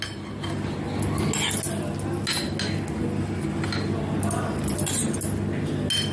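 Metal spoon clinking lightly against glass mugs as rose syrup is spooned into them: scattered short clinks at uneven intervals over a low steady hum.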